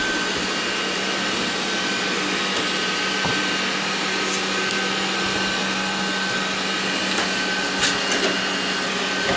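Robot vacuum cleaner running steadily, its motor and suction fan giving an even whir with a faint steady whine, and a few light ticks in the second half.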